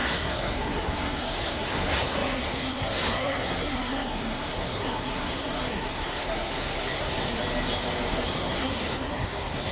EC-1 od strony ul. Kilinskiego, Lodz
EC1 Lodz, autor: Aleksandra Chciuk